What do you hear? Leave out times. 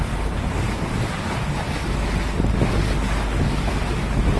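Steady wind buffeting the microphone, with the rush of water along the hull of a catamaran under way.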